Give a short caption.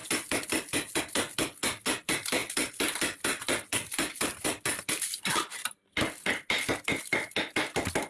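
Metal spoon scraping thick frost from the inside of a freezer in rapid repeated strokes, with a few short pauses.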